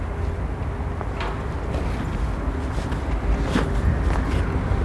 Somewhat unexpected - a short metal bridge over the brutalist concrete car park entrance is quite tuneful when slapped with the palm of my hand. The autobahn roar accompanies.
9 September 2020, 17:00